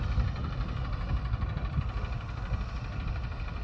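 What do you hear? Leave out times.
Tractor-powered threshing machine running steadily while threshing mung bean plants: a loud, even machine noise with a deep hum and a dense hiss.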